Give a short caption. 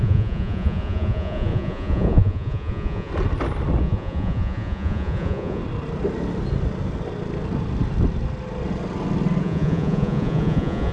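A 50 cc scooter engine running steadily while riding, under a heavy low rush of wind on the microphone.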